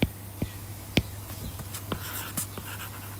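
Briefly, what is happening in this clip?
Stylus tapping and writing on a tablet screen.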